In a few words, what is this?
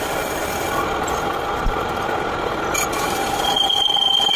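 metal lathe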